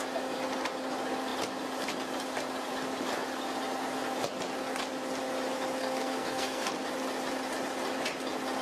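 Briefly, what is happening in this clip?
Deck noise of a pole-and-line tuna fishing boat: a steady machine hum at one fixed pitch over a hiss of rushing water, with frequent sharp knocks and clicks.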